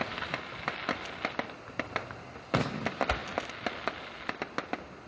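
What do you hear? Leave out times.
Aerial fireworks display.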